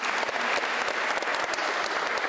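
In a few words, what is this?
applause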